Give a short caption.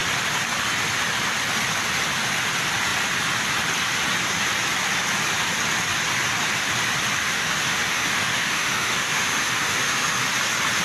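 A small stream cascading over rocks: a steady rush of falling, splashing water.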